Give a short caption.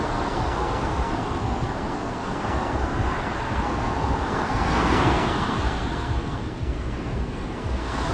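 Ocean surf breaking and washing up the beach in repeated surges, with wind rumbling on the microphone.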